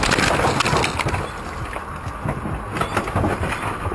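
Vehicle crash: a loud crunching, breaking noise dies down about a second in, followed by a few sharp cracks of debris around the middle.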